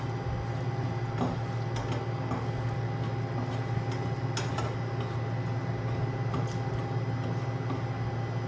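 Slices of chorizo de Bilbao frying in a little oil in a stainless steel pan, sizzling and crackling steadily. A nylon slotted turner clicks and scrapes against the pan now and then, over a constant low hum.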